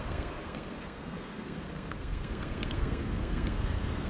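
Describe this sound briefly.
Wind buffeting the microphone over the steady wash of ocean surf breaking on the shore.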